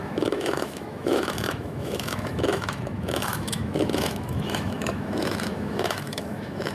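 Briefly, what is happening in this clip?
Close-miked eating: a person biting and chewing a crunchy white chunk, a run of sharp crackles and crunches over a low rumbling mouth and handling noise.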